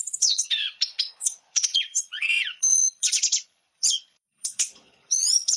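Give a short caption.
Orange-headed thrush singing: a loud, fast, varied stream of whistled and chirped phrases and quick trilled runs.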